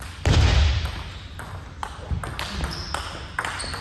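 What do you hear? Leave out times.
Table tennis rally: the ball clicking off the bats and bouncing on the table in a series of sharp ticks.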